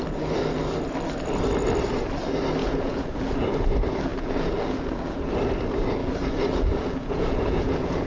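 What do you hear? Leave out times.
Mountain bike rolling along a gravel road: a steady drone and hiss of knobby tyres on the surface.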